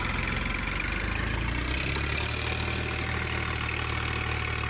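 Diesel tractor engine running steadily, its low note growing stronger about two seconds in.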